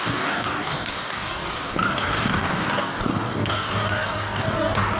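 Ball hockey play on a concrete arena floor: sticks clacking and a plastic ball striking the floor, heard as scattered sharp knocks that echo in the large hall.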